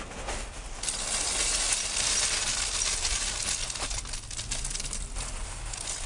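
Lumps of charcoal poured from a woven sack into an earth pit, clattering and clinking as they tumble in. The pour starts about half a second in, is heaviest over the next two seconds, then thins to a scattered rattle.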